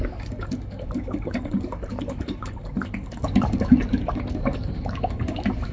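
Cooking oil glugging out of a metal tin and splashing onto raw beef shanks, with many small wet clicks; the pour stops suddenly about five and a half seconds in.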